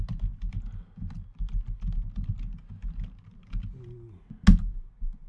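Typing on a computer keyboard: a quick, uneven run of key clicks, with one much louder key strike about a second before the end.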